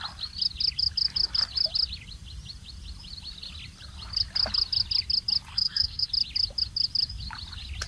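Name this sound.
animal call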